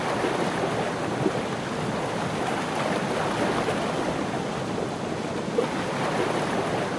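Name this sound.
ocean waves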